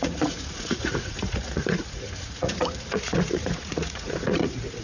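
Lumps of jaggery dropped by hand one after another into a nonstick saucepan with a little water, landing with irregular short knocks and small splashes, the loudest about four and a half seconds in.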